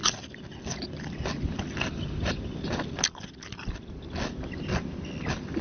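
Crisp crunching and chewing of raw cucumber close to the mouth: many sharp crunches, loudest just at the start and again about a second and a half past the middle.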